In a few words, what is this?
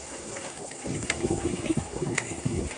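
wind noise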